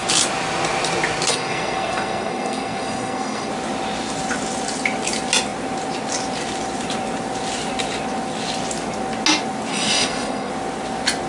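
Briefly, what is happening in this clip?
Kitchen knife cutting the rib bones away from a raw grunt (isaki) fillet on a wooden cutting board: scattered light clicks and short scrapes.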